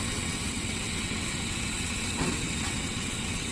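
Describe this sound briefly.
Steam hissing steadily as it blows off from the top of the boiler of a standing Shay geared steam locomotive.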